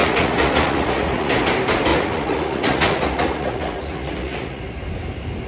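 R188 subway train pulling away from the platform into the tunnel, its wheels clicking rapidly over rail joints. The clicking stops a little over halfway through and a fading rumble remains, with a few low knocks near the end.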